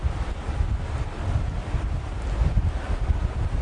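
Steady low rumble with a faint hiss, like air moving across a microphone: background noise in a pause with no speech.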